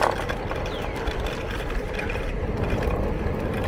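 Scooter rolling along a rough paved trail: a steady rumble of the wheels on the pavement.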